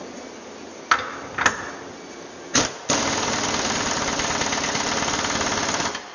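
Ingersoll Rand 231C half-inch air impact wrench hammering a 1-inch bolt tight in a bench vise, a loud rapid rattle for about three seconds that cuts off sharply. Before it come a few sharp clicks as the bolt and socket are handled and set up.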